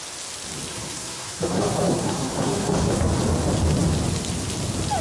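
Rain falling, with a rumble of thunder that breaks in suddenly about one and a half seconds in and rolls on.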